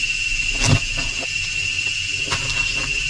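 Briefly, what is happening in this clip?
Steady high-pitched drone of rainforest insects, one unbroken tone, with a few sharp clicks and knocks.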